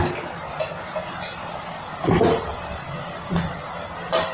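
A metal spatula knocks and scrapes against a metal kadhai three times: at the start, loudest about halfway, and lightly near the end. Under it runs a faint, steady sizzle of khoya masala frying on a low flame.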